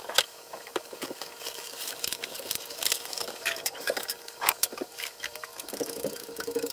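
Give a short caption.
Slices of plantain shallow-frying in oil in a nonstick pan on a gas burner: a continuous crackle of sizzling with scattered sharper pops and clicks, and a fork now and then knocking against the pan.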